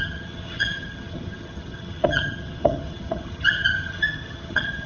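Dry-erase marker squeaking on a whiteboard as Arabic letters are written: a string of short, high squeaks with a few lower, downward-sliding squeaks among them.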